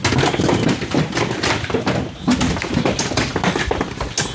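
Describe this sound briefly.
Cassava roots being unloaded and tossed onto a pile: a quick, irregular clatter of hard knocks as the woody roots strike one another.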